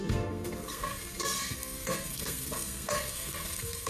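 Sliced garlic and onion sizzling in hot oil in a stainless steel pot, stirred with a metal spoon that scrapes and knocks against the pot about once a second as they are sautéed toward caramelizing.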